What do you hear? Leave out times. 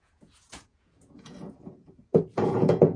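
Metal parts and hand tools knocking and clinking as they are handled on a workbench: scattered single knocks.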